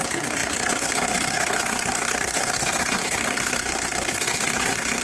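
VW T4 van's diesel engine idling steadily with an even, fast clatter, heard up close at the engine. It is running fine, now that a loose cable on the fuel pump has been found and refitted.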